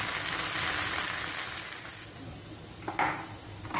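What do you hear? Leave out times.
Rice flour dosa batter sizzling steadily in hot oil on a flat pan as it is spread with a ladle.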